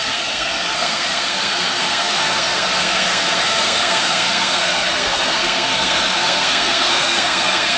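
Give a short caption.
GWR Manor-class 4-6-0 steam locomotive No. 7828 standing at the platform, hissing steam loudly and steadily.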